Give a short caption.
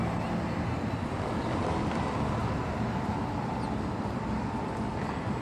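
Steady road traffic noise, a continuous wash of sound with a low hum underneath.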